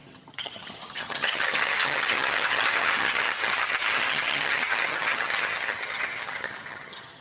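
Audience applause, building about half a second in, holding, then dying away near the end.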